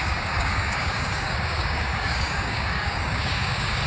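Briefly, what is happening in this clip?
Steady outdoor background noise: a low rumble with a faint hiss above it, and no distinct event standing out.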